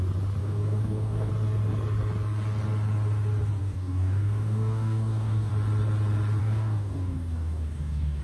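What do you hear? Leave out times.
Long-tail boat engine running steadily at speed, with the wash of water along the hull.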